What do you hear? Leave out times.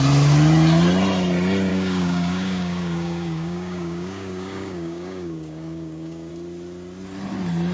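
Mitsubishi Montero engine revving hard under load as the truck climbs a steep off-road slope.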